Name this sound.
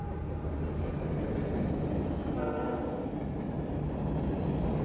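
freight train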